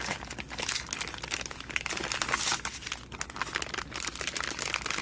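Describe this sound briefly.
Resealable plastic bags full of round stone beads being picked up and handled, the plastic crinkling and crackling continuously with many small sharp crackles.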